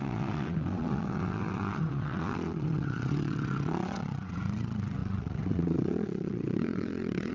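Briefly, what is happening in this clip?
Several motocross bikes racing on a dirt track, their engines revving up and down continuously with the pitch rising and falling.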